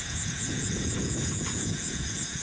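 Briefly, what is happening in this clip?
Night chorus of crickets and other insects.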